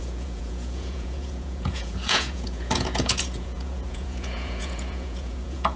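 Scissors snipping off thread ends: one sharp snip about two seconds in, a quick run of smaller clicks a moment later, and one faint click near the end.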